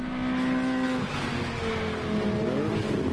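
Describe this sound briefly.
Petrol racing car engines passing on a circuit at speed.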